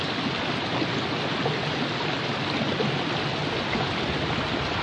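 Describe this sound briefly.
The Virgin River flowing: a steady, unbroken rush of moving water.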